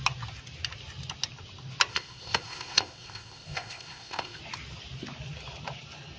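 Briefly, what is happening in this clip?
Ratchet of a 7mm socket wrench clicking as it works a terminal screw on a distributor-mounted ignition coil.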